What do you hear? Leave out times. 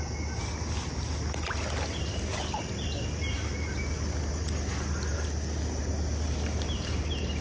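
Steady insect chorus shrilling in a high band, over a low steady rumble.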